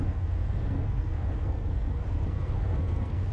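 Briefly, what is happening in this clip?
Loud, steady wind rumble on a handlebar-mounted camera's microphone as the bicycle rides in a racing pack.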